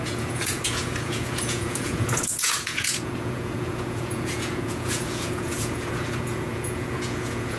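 Plastic bottle of poppy seed dressing being handled and shaken: a burst of quick rattling clicks about two and a half seconds in, with scattered lighter clicks and a steady low hum underneath.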